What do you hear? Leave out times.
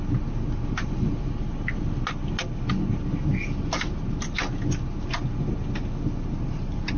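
Sharp plastic clicks and snaps, about eight at irregular intervals, as a plastic pry tool works the retaining clips of an Audi factory radio unit and the unit is pulled free of the dash. A steady low hum runs underneath.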